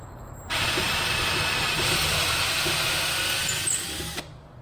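Ryobi cordless drill running for about three and a half seconds, its bit fed down through a hinge into the wooden frame. It starts sharply about a second in and stops abruptly.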